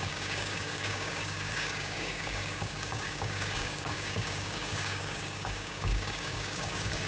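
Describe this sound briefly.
Tomato pizza sauce sizzling in a frying pan as a wooden spatula stirs it, with scattered light scrapes and taps of the spatula against the pan. The sauce is being cooked down until its water has boiled off and it turns thick.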